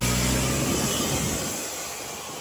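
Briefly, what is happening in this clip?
Steady low hum of a vehicle engine heard while driving slowly along a flooded road.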